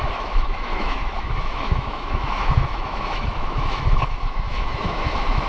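Wind buffeting the microphone, with small waves washing up on a sandy beach.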